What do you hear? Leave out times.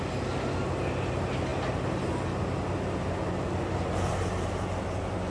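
Alsthom diesel locomotive's engine idling with a steady low drone.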